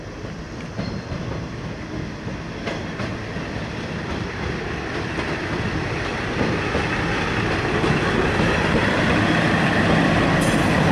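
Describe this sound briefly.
Two-car KiHa 40 diesel railcar train passing, its engines running and wheels clattering over crossover points.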